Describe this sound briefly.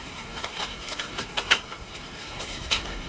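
Handling noises of a paper backdrop roll being slid onto a metal backdrop crossbar: scattered light clicks and soft knocks.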